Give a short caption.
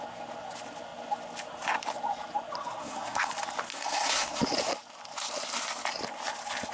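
Irregular rustling, scratching and small clicks of hands working nylon webbing and buckles through the backpack's gridded fabric.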